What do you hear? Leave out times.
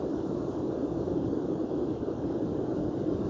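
Steady beach ambience: a low, even rumble of surf and wind, with no distinct wave crashes.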